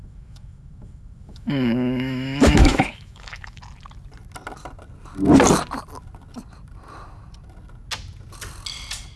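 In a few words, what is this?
thunk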